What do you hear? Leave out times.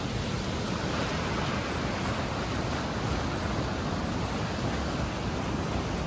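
River water pouring over the Manavgat waterfall and churning through white-water rapids: a loud, steady rushing noise with no breaks.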